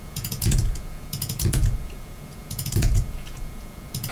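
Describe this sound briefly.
Computer keyboard typing.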